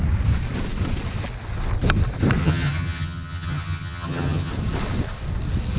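Wind rushing over the microphone of a skier filming on the way down, mixed with the swish of skis turning through snow. A single sharp click about two seconds in.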